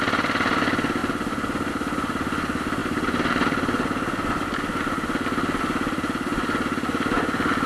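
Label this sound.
motorcycle engine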